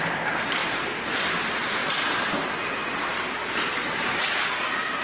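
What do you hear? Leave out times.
Youth ice hockey play: sticks and the puck knocking sharply at irregular moments over a steady wash of skate and rink noise.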